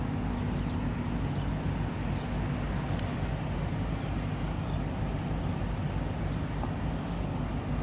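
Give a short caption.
Steady road traffic noise: the continuous hum of car engines and tyres, with a low engine drone.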